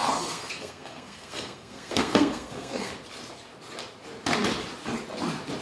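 Boxing sparring: a handful of irregular thuds and scuffs from gloved punches and footwork on the ring canvas, the strongest about two seconds in and again past four seconds.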